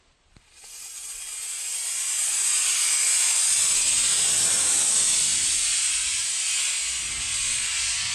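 Model rocket motor igniting and burning with a loud hiss, starting suddenly about half a second in, building, then easing as the rocket climbs away.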